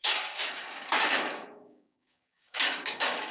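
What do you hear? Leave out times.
Perforated metal steamer tray clattering on a concrete floor.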